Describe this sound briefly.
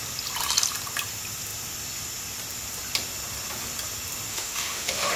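Metal ladle stirring a thick simmering sauce in a metal stockpot, with scattered scrapes and knocks against the pot and liquid sloshing.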